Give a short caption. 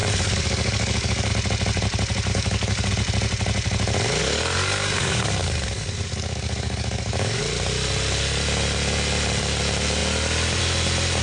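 Aprilia Caponord 1200's 1197 cc V-twin running through an aftermarket SC-Project titanium-and-carbon silencer with its dB-killer fitted.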